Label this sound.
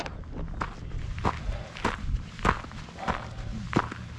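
footsteps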